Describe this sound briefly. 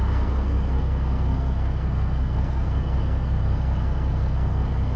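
The heavy diesel engine of a 1989 Peterbilt 379 truck tractor idling steadily.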